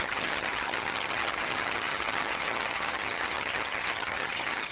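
Sitcom audience applause: many people clapping together, a dense, steady crackle that drops away right at the end.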